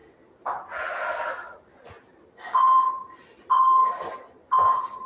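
Heavy breathing of a woman working out with dumbbells: a long exhale about a second in, then three sharp breaths about a second apart, each trailing a short steady tone.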